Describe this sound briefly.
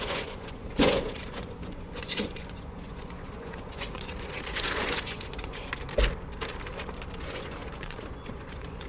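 A large plastic-wrapped cardboard box holding a full-length mirror being pushed through from the trunk into the car: plastic wrap crinkling and cardboard scraping.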